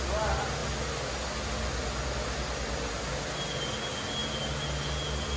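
Steady low machine hum under a broad, even hiss, like fans or running equipment in a workshop. A faint high steady whine joins about two-thirds of the way in.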